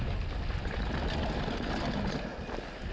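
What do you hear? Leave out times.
Mountain bike rolling fast down a dirt forest trail: wind buffeting the handlebar camera's microphone over the tyres on dirt, with frequent knocks and rattles of the bike over roots and bumps.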